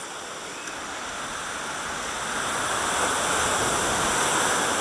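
Rushing whitewater churning around a river-rapids ride raft, a steady roar of water. It grows louder between two and three seconds in as the raft passes into a concrete tunnel.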